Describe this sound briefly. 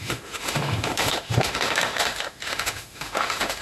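Origami paper rustling and crinkling in the hands, with irregular soft crackles as pleated folds are gathered and pressed together.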